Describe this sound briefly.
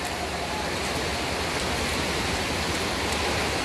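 Steady rushing noise of a swimming pool during a race: swimmers splashing through backstroke over a low, steady hum.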